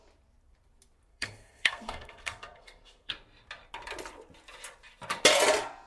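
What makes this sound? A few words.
grain mill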